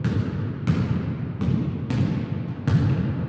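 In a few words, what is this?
basketball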